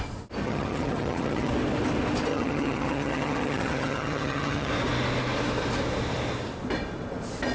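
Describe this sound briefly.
Moving passenger train heard from an open coach doorway: its wheels click rhythmically over rail joints.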